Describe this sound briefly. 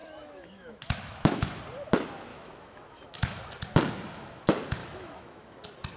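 Aerial fireworks bursting.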